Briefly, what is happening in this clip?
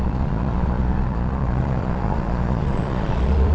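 Heavy tow truck's engine running.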